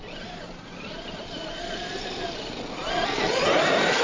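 Brushless electric motor and drivetrain of a Traxxas X-Maxx RC monster truck whining as it drives, the pitch rising and falling with the throttle. About three seconds in, a louder rushing spray takes over as the truck runs through standing water.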